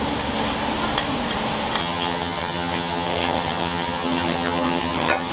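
Steady ramen shop kitchen noise with a few light clicks and knocks of utensils and bowls, the sharpest near the end.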